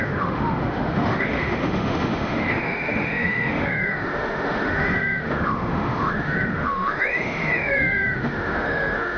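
Electric motor and propeller of a Bixler foam RC plane, heard from its onboard camera as a whine that rises and falls with the throttle over a steady rush of wind. The pitch dips at first, climbs again about one and a half seconds in, wavers, and falls away steadily near the end as the motor is throttled back.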